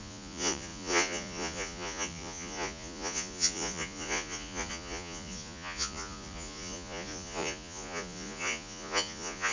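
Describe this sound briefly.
Close-miked chewing and biting of fried pelmeni (pan-fried dumplings), with many irregular short mouth clicks.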